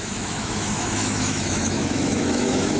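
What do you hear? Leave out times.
Steady road traffic: cars and motorcycles driving past with engine hum and tyre noise, slowly getting louder.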